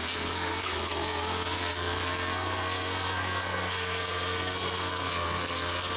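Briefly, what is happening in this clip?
Ogawa backpack brush cutter's small two-stroke engine running hard as it cuts through thick grass and brush, its pitch rising and sagging with the load. Many sharp ticks and clinks come from the spinning blade striking stems.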